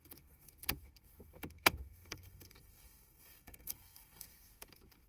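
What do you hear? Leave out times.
Plastic dashboard trim and a car stereo unit being handled and pressed into the dash: scattered clicks and knocks.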